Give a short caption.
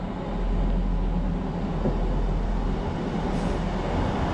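ScotRail Class 158 diesel multiple unit running past close by, its diesel engines and wheels on the rails making a heavy rumble.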